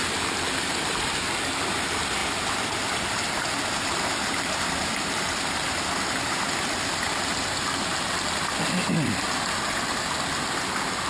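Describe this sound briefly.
Shallow rocky creek running over and between boulders: a steady, even rush of water.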